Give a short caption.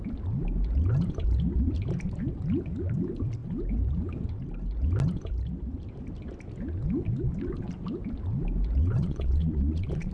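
Underwater ambience of bubbles gurgling continuously.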